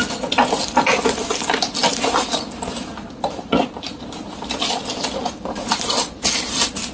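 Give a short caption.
Plastic film wrap being peeled and crumpled off a hydroponic seed kit, giving faint, irregular crinkling and crackling.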